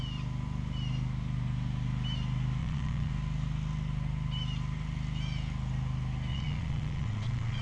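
A steady low mechanical hum, like a motor running, throughout. Over it come short, high chirps, likely a small bird calling, about eight times at irregular intervals.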